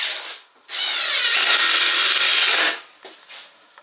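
Cordless drill running into the wooden planking of a boat hull: a short burst, then about a second in a longer run of about two seconds that rises in pitch as it spins up and then holds steady before stopping.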